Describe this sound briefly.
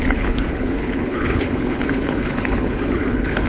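2021 Giant Trance X 29 mountain bike rolling down a dirt trail: steady tyre and wind noise with scattered small clicks and rattles from the bike.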